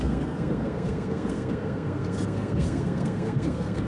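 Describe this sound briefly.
Land Rover Defender engine running low and steady in a slow crawl over rocks, heard from inside the cab, with scattered knocks and clunks as the vehicle rocks over the stones.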